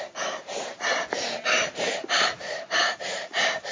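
Rapid, heavy panting close to the microphone, about three quick breaths a second.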